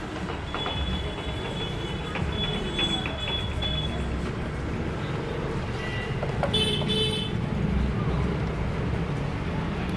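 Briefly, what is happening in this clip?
Steady rumble of street traffic.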